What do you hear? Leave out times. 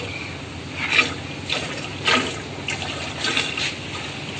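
Milk squirting from a cow's teats into a plastic bucket by hand milking.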